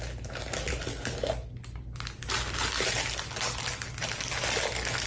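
Plastic packaging of a Funko Soda figure crinkling and rustling as it is handled and worked open, faint at first and louder from about halfway in.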